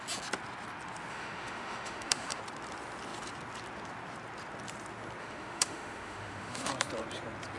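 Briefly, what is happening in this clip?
Scattered sharp single bangs of New Year's Eve firecrackers going off around the street, over a steady background rumble.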